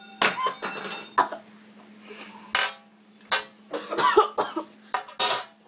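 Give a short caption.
Several people coughing and spluttering in short, irregular fits, set off by dry ground cinnamon caught in the throat after trying to swallow a spoonful of it.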